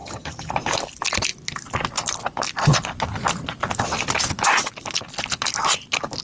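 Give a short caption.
Close-miked chewing of mutton and rice eaten by hand: wet, mouthy mastication with frequent sharp clicks and crunches in a quick, irregular stream.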